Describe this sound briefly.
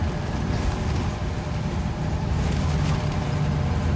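Inside a moving Scania L94UB single-deck bus: its rear-mounted diesel engine drones steadily under the tyre and road noise, with brief rattles from the cabin now and then.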